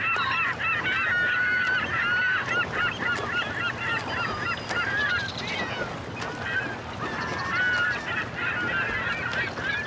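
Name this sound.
bird flock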